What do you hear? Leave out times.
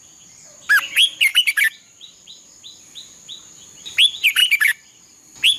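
Red-whiskered bulbul singing.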